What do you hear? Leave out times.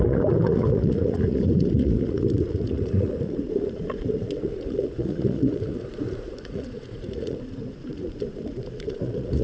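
A scuba diver's exhaled air bubbling out of the regulator, heard underwater.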